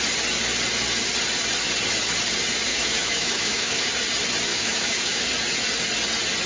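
Loud, steady rushing hiss from equipment venting in the plant room, strongest in the high range.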